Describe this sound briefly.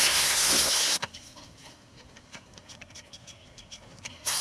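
Garden hose spray nozzle jetting water onto the pickup's radiator support and engine bay, washing it down.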